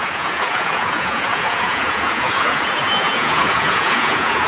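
A car driving through deep floodwater, its wheels throwing up a rushing splash of water that swells in the second half.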